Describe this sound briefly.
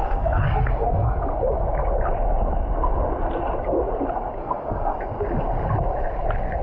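Muffled sea water sloshing and gurgling around a camera at or just under the surface while swimming, with a heavy low rumble.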